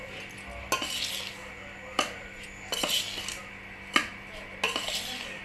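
A steel spoon stirring dry avakaya spice powder (chilli, mustard, salt) in a metal pot, scraping through the powder with several sharp clinks against the pot's side.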